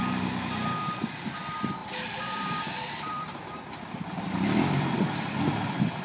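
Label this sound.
forklift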